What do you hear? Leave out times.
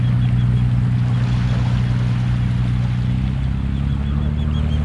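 A motor's steady low hum.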